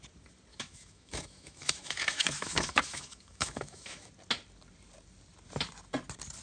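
Paper pages of an instruction booklet rustling and crackling as they are handled and turned, in a run of sharp crinkles that is densest about two to three seconds in.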